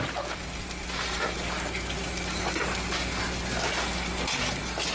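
Food sizzling on a space heater used as a makeshift griddle, a soft steady frying sound under a low steady hum, with a couple of faint clicks as hands work at the cooking surface.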